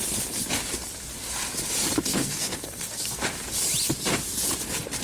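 Nylon tent fabric and a sleeping pad rustling and crinkling as a person crawls into a small tent, in quick irregular scuffs throughout.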